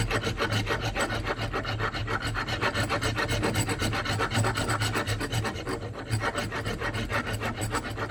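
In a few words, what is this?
hand file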